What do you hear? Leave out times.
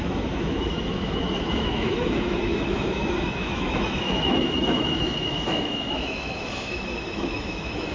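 New York subway R160 trains.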